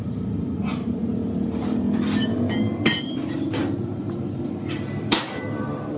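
Sharp metallic knocks with a short ring, one about three seconds in and a louder one about five and a half seconds in, with fainter taps between them, over a steady low mechanical hum.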